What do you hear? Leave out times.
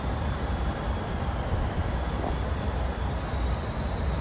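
Steady in-flight noise inside an airliner: a constant rush of airflow and engine rumble, heaviest in the low end, with a faint high whine over it.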